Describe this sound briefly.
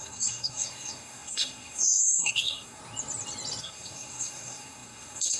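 Male hill blue flycatcher (tledekan gunung) singing short, scattered phrases of high, sharp whistled notes, many sliding down in pitch.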